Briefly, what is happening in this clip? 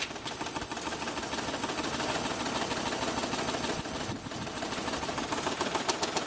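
Hotpoint front-loading washing machine's universal brush motor, wired straight to a variac at overvoltage, spinning the unbalanced drum flat out. The whole machine rattles and bangs in a fast, continuous racket over a high motor whine.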